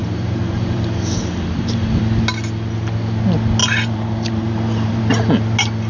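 A spoon clinking a few times against the inside of a thermos of soup while eating, the clinks spread over the second half, over a steady low hum.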